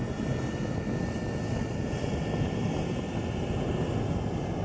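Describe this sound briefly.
Boeing 757-200 twin jet engines at takeoff thrust.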